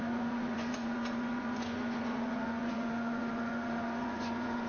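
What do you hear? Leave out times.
Cincinnati Milacron 220-8 centerless grinder running, its 24-inch grinding wheel spinning: a steady hum with several steady higher tones.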